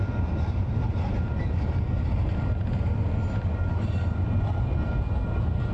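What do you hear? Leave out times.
Double-stack container train's well cars rolling past at a grade crossing: a loud, steady rumble and rattle of wheels on the rails.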